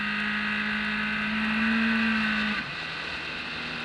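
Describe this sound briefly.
BMW K1200S inline-four engine heard from an onboard camera with wind rushing over the microphone.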